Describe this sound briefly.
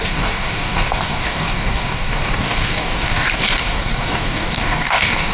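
Water splashing and trickling as chillies and a woven bamboo basket are washed by hand in a shallow pool.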